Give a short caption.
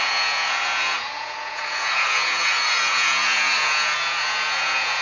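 Milwaukee angle grinder cutting into an S7 tool-steel round bar held in a vise, its pitch shifting as it is pressed into the cut and eased off.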